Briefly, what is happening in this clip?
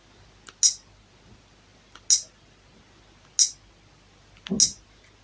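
Alcatel OT-880 phone's short, high key-press clicks as its menus are stepped through.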